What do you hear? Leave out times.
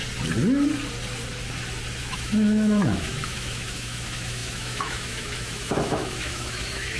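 Pork chicharrones sizzling as they fry in their own fat in a pan. A few short voice sounds break in.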